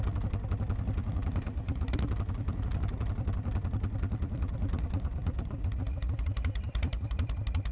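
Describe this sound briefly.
Harley-Davidson V-twin exhaust heard from the rider's seat while under way: a loud, steady stream of exhaust beats.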